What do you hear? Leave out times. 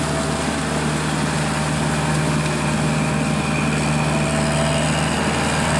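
Kubota tractor's diesel engine running steadily as it pulls a rotary tiller through a flooded rice paddy.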